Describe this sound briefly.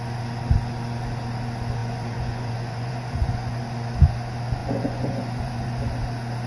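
A few small, sharp clicks of a steel pick tool prying at the locking tabs of a plastic oil pressure switch connector.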